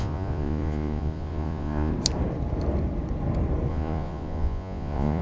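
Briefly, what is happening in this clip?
Steady low wind rumble on an action camera's microphone.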